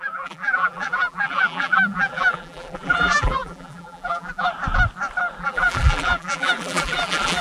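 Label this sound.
goose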